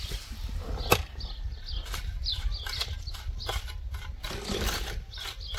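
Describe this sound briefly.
Chickens calling, with many short, high cheeps repeated throughout.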